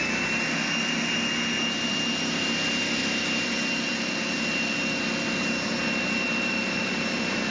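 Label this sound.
air compressor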